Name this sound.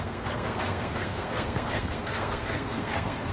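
pipe union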